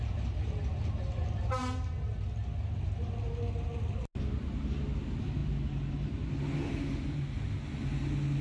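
Low engine rumble of a slow-moving vintage lorry and passing cars, with one short horn toot about one and a half seconds in. The sound cuts out for an instant about three and a half seconds in, then a car engine runs steadily.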